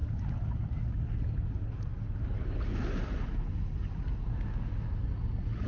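Small sea waves washing up on a sandy beach in two hissing swells, about three seconds in and again near the end, over a steady low rumble of wind on the microphone.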